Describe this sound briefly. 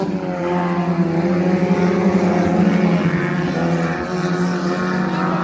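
Several four-cylinder stock race cars running hard, their engines rising and falling in pitch as they pass one after another.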